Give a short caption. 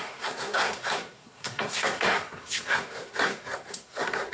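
A hand blade scraping cured polyurethane glue foam off the edge of a cedar picket and its steel insert.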